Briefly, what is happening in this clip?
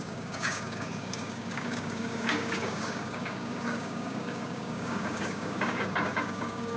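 Hydraulic excavator's diesel engine running steadily with a whine, while the steel bucket digs and scrapes into packed earth and stones, giving scattered clatters of rock and soil.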